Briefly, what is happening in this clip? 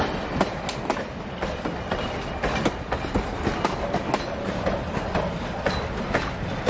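A passenger train rolling along with a steady rumble. Its steel wheels click and knock irregularly over the rail joints the whole time.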